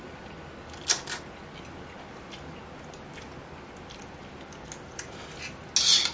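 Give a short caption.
Somen noodles being slurped in several short bursts.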